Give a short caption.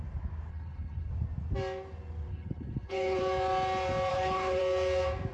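Locomotive air horn sounding a chord of several notes in three blasts.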